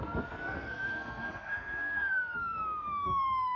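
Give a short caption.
Fire engine siren wailing.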